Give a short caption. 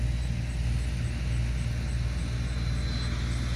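Electric ducted-fan model jet (a 105 mm EDF L-39) in flight.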